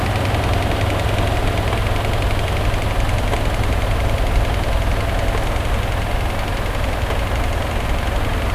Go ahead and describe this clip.
fan far near
Raw sound of an electric home fan in two takes, far and near the fan. Captured in a middle size living room (some reverb) with zoom H4n. Normalized/render in Reaper.
air, fan, ventilator